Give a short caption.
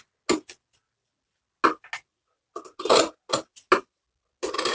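Tailoring scissors cutting through denim in short separate snips, with the cut denim pieces shifted and rubbed on the tabletop between cuts.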